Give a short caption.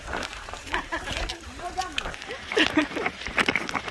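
Footsteps on a wet, muddy dirt trail, uneven and irregular, with people's voices and laughter coming and going.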